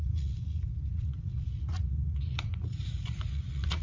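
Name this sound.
stencil peeling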